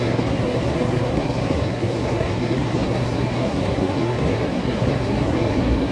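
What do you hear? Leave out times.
Hugger four-blade ceiling fan running steadily, a motor hum under the whoosh of the blades.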